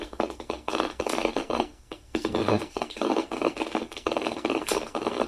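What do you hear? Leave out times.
FM static from a 1981 General Electric 4885 clock radio's speaker, a buzzing hiss with crackle, tuned to no station.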